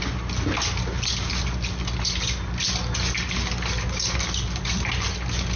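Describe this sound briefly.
Handheld trigger spray bottle misting water onto a bare glass pane.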